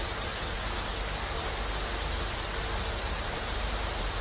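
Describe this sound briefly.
Static from an untuned analog television: a steady, unbroken hiss of noise, brightest in the treble.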